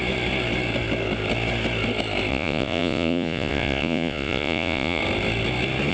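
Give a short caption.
KTM 300 EXC Sixdays two-stroke single-cylinder enduro engine under riding load, revving up and down over and over as the throttle is worked through the track's turns and bumps.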